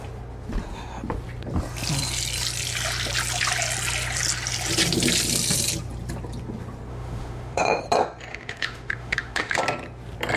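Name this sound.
water tap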